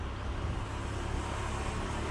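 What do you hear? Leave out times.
Wind buffeting a moving camera's microphone, with road and tyre rumble, during a fast downhill ride.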